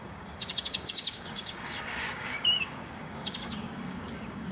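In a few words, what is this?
songbird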